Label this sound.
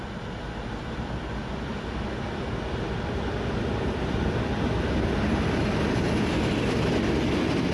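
diesel locomotive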